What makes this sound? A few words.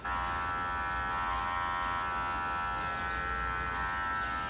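hair clippers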